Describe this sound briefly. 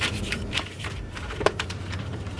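Scattered light clicks and knocks of a small wooden control box and its cable being handled, over a low steady hum.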